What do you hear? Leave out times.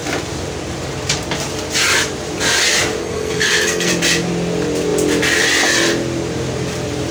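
Bubble wrap and plastic packaging rustling and rubbing in a string of short bursts as guitars are handled in their packing.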